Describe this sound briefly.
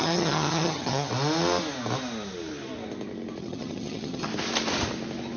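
Chainsaw revving hard, its pitch dipping and rising again.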